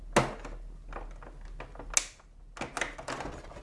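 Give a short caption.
Irregular sharp clicks and rattles of hard plastic from a vintage Kenner Millennium Falcon toy being handled around its rear landing gear.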